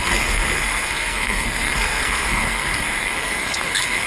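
Steady rush of river water around an inflatable whitewater raft moving toward a rapid, with a couple of faint clicks about three and a half seconds in.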